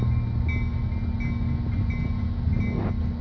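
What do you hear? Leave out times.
An EMD SD40-2 diesel-electric locomotive's two-stroke 16-cylinder engine running with a steady low rumble as the locomotive rolls slowly along.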